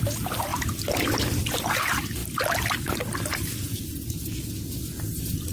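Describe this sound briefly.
Muddy water sloshing and splashing in irregular bursts as a person wades through a flooded ditch. A steady low rumble runs underneath.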